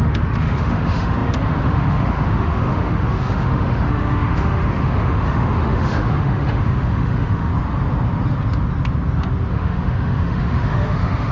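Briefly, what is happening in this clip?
Motorcycle engines running with a steady low rumble.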